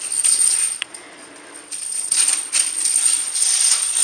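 Small bell on a feather wand cat toy jingling as the toy is jerked about and batted by cats: a short burst early on, then longer jingling from about two seconds in.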